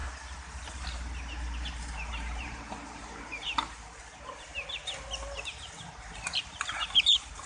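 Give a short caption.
Bantam and silkie chicks peeping in quick runs of short, high calls.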